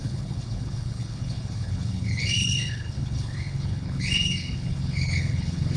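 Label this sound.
rooster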